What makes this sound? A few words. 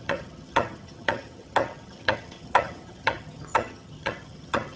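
wall clock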